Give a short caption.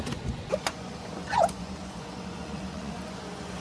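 Light clicks and taps of a plastic food container and a kitchen knife handled on a wooden cutting board as a set agar milk jelly is turned out and cut.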